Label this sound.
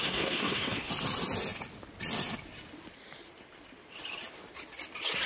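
RC car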